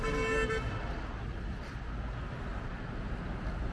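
A vehicle horn gives one short toot, under a second long, at the start. Steady street traffic rumble runs underneath.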